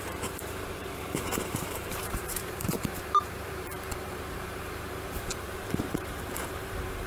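Scattered light clicks and knocks over a steady low hiss. The loudest cluster comes about two and a half seconds in, followed by a brief short beep-like tone.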